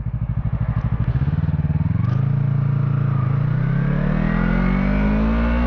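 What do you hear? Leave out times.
Yamaha YZF-R3's parallel-twin engine accelerating through the gears.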